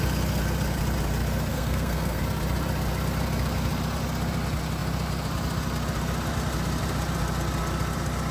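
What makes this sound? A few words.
tractor engine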